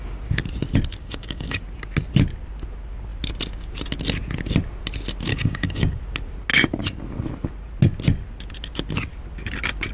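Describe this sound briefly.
9mm cartridges being pushed one at a time into an M&P Shield pistol magazine by hand.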